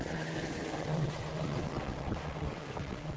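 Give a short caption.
Wind buffeting the microphone on an open pontoon boat.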